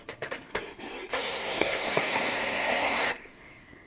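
Long draw on a box-mod vape with the atomizer coil firing: a steady airy hiss and sizzle lasting about two seconds, with a couple of faint pops, that cuts off suddenly. A few small clicks come before it.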